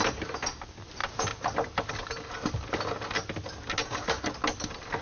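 Scattered light clicks and rustles of a refrigerator thermistor's plastic-coated lead wire and clip being handled and pulled free.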